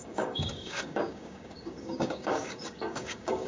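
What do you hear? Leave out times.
Birds chirping on and off, with scattered knocks and clunks as a car's front wing panel is handled and manoeuvred into place.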